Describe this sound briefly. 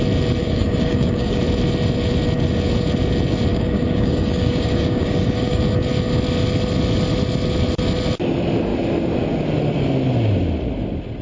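Sport motorcycle heard from the rider's seat. It first cruises steadily under heavy wind noise.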